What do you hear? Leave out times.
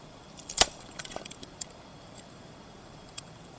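Batoning firewood.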